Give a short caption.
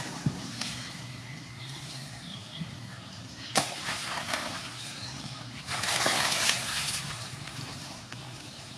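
A monkey splashing in a muddy puddle.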